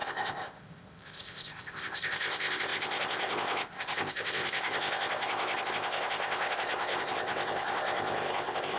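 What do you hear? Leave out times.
Pencil scratching quickly back and forth on drawing paper, layering strokes of shading.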